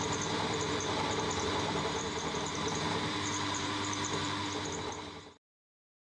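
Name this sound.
milling machine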